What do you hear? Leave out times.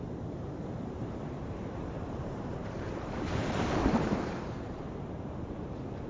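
Ocean surf: a steady wash of waves with a few louder surges as waves break.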